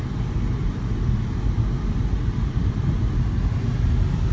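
Steady low rumble of road and engine noise inside the cabin of a moving Volvo car.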